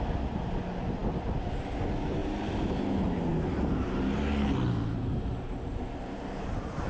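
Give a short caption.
Steady, heavy wind rush and road noise from a Brompton folding bike speeding downhill.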